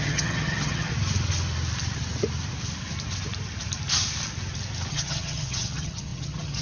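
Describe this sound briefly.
Footsteps crunching and crackling on dry fallen leaves.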